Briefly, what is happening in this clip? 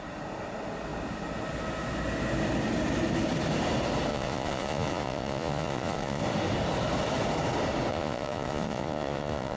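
Intermodal freight train of container wagons rolling past close below, its wheels running over the rails.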